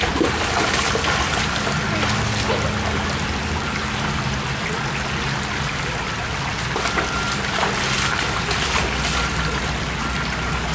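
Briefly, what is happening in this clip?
Shallow, rocky creek trickling, with scattered small splashes and knocks as someone wades through the water.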